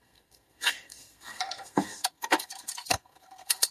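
Scattered light clicks and small metallic taps from hands handling the ignition wires and connectors of a Honda GX160 engine, with one sharper click about three seconds in.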